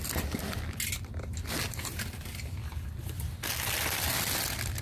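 Clear plastic packaging bags crinkling and rustling as they are handled by hand, with scattered light knocks at first and a steadier, louder crinkling from about three and a half seconds in.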